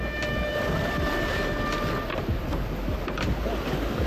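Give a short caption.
Wind buffeting the microphone on a kayak at sea, with water splashing and sloshing and a few knocks against the hull.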